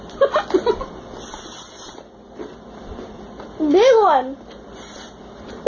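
A child's brief high vocal squeal that rises and falls in pitch, about four seconds in, after a few short murmured vocal sounds.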